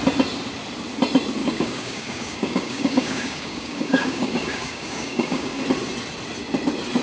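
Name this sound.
freight train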